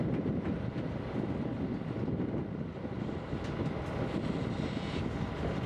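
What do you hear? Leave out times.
Freight train of tank cars rolling past at close range.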